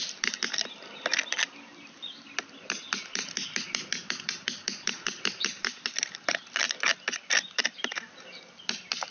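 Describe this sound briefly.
A thin metal bar striking rock and packed soil around a stone set in the ground, chipping it loose.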